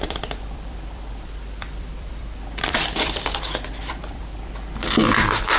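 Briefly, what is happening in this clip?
Album packaging handled by hand: short bursts of paper or plastic crinkling and tearing, separated by pauses.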